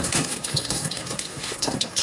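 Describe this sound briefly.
Quench oil hissing and crackling with flames on its surface as red-hot tool-steel tappets are plunged in from the heat-treating furnace.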